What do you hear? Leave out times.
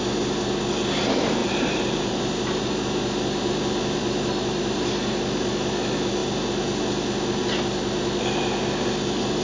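A steady mechanical hum with no change in pitch.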